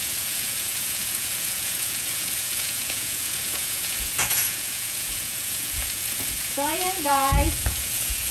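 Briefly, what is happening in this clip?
Sausages sizzling steadily in a nonstick frying pan, frying in their fat now that the cooking liquid has boiled off.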